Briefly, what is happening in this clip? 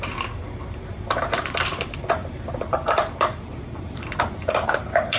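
Irregular plastic clicks and clatters as a German shorthaired pointer puppy noses and paws at plastic treat-puzzle toys, shifting their sliding lids and pieces.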